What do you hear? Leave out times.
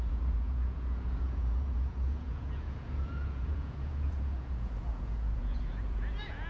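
Wind buffeting the microphone in a steady low rumble, with faint shouts from players on the football pitch now and then.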